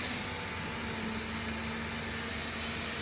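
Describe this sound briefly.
A steady engine-like hum with a hiss on top, and a few light clicks of parts being handled.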